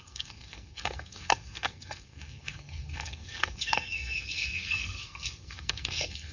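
A puppy chewing dry kibble: a string of faint, irregular crisp crunches.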